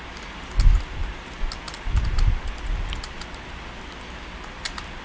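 Typing on a computer keyboard: a run of light, irregular key clicks, with two dull low thumps about one and two seconds in.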